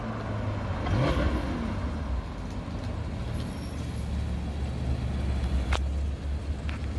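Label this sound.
car engine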